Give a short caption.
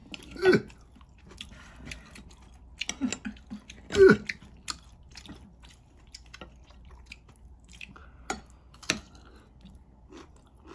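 Eating at the table, with scattered clinks of a metal spoon against a ceramic bowl and chewing.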